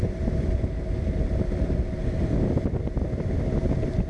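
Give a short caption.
Powered paraglider's engine and propeller running steadily in flight, a constant drone with a steady pitch, mixed with heavy wind noise on the microphone.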